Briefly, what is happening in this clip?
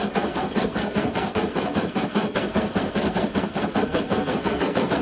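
Brother PE800 embroidery machine stitching a design: a steady, rapid clatter of needle strokes at an even pace.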